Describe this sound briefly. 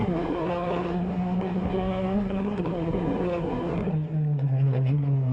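Rally buggy's engine heard from inside the cockpit at racing pace, its pitch climbing under acceleration and dropping back several times, over the steady noise of the car on the dirt track.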